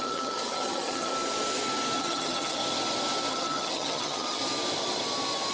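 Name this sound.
coffee roaster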